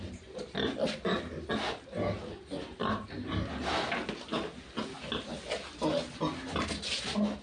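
Pigs grunting in a string of short, separate calls, several close together at times.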